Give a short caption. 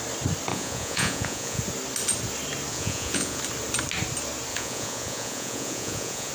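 Scattered plastic clicks and light knocks as the Bosch angle grinder's housing cover is pressed and fitted back over the refitted carbon brushes.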